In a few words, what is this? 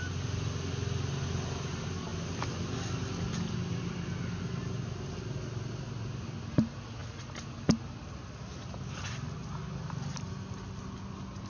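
car engine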